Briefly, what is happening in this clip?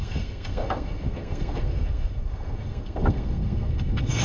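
Wind buffeting the microphone over the rush of a sailboat through the waves, with scattered clicks and creaks from lines and rigging.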